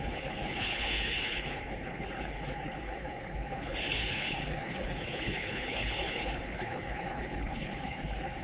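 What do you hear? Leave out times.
Wind rushing over the microphone in paragliding flight: a steady low rush.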